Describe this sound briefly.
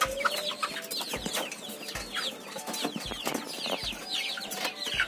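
A crowded flock of young cockerels calling, with many short high calls overlapping throughout. Occasional knocks and scuffles come from birds moving in the pen.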